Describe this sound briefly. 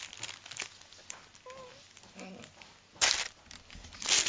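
Close rustling and brushing of cat fur and fabric near the microphone while a cat is stroked.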